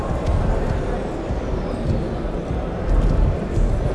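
Steady indoor wrestling-arena background noise, with a couple of dull low thuds about three seconds in.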